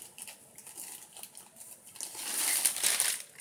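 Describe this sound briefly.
Packing material crinkling and rustling as a shipping box is rummaged through.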